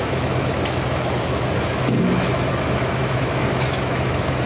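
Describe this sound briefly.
Vintage farm tractor engines running steadily, a constant low drone.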